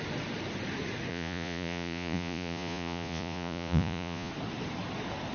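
Steady rain falling, heard as an even hiss, with a few light knocks, the loudest about three and a half seconds in.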